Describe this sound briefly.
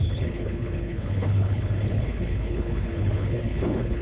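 Massenza MI3 drilling rig's engine and hydraulic power pack running steadily while casing is pulled from the borehole.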